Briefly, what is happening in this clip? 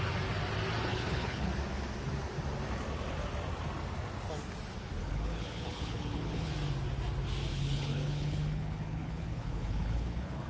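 Street ambience: road traffic noise with vehicles passing and people talking nearby.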